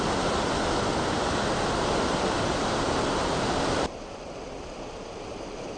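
Cheoah River whitewater rushing through rapids at high recreational-release flow, a steady loud rush. About four seconds in it cuts suddenly to a much fainter trickle and hiss of the river at its normal low flow.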